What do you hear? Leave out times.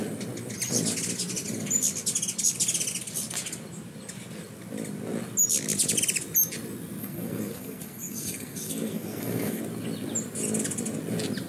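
Several ruby-throated hummingbirds hovering and darting around a feeder: a steady low hum of wingbeats, with short high squeaky chips and chatters from the birds as they chase one another, coming in scattered bursts.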